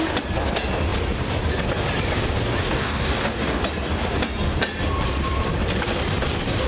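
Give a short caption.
Covered hopper cars of a freight train rolling past close by: a steady rumble of steel wheels on rail with frequent clickety-clack of the wheels.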